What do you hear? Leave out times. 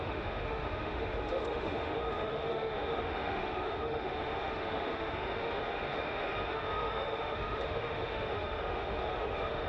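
F-35 jet engine idling: a steady rush of noise with a constant whine laid over it, level and unchanging throughout.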